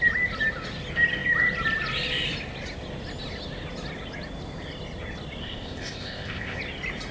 Loupian, France - 34140 Orioles
In this bauxite mine, today a big hole and a lake, orioles birds are confabulating.
5 May